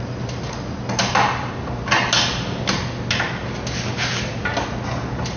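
Wrench tightening the handle-height nuts on an airless line striper's handle bracket: a run of sharp metallic clicks and ticks, about three a second, unevenly spaced, some louder than others.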